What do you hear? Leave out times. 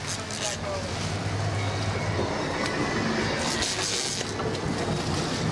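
Boat engine running with a steady low hum, under wind buffeting the microphone and the rush of water past the hull.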